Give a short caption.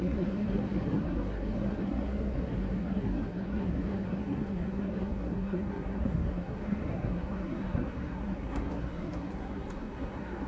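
Freight cars of a long manifest train, tank cars and covered hoppers, rolling past with a heavy rumble of wheels on rail.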